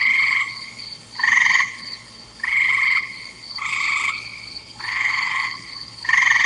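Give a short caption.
Tree frogs calling in a summer evening chorus.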